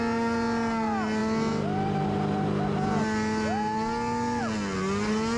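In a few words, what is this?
snowmobile engine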